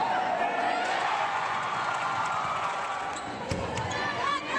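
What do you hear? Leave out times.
Basketball game sound in a gymnasium: a ball bouncing on the hardwood court amid indistinct calls and chatter from players and spectators.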